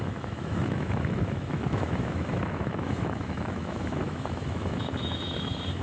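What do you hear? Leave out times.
Wind rushing and buffeting over the microphone of a moving motorcycle, with the ride's engine and road noise underneath.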